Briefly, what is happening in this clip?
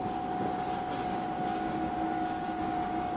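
Interior of a city transit bus under way, heard from the rear seats.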